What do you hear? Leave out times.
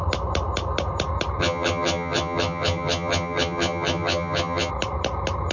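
Birds chirping in short bouts.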